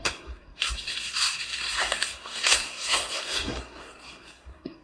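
Crinkling and rustling of a foil trading-card pack wrapper being handled, starting about a second in and lasting about three seconds, with sharp crackles. A few light knocks follow near the end.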